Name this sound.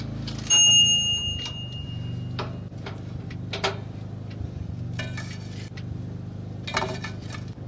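toaster oven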